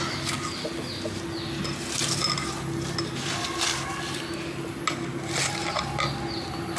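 Charcoal embers in a stone fire pit being raked and knocked with the metal head of a wooden-handled hammer: a run of light clinks and scrapes with several sharp knocks, over a steady low hum.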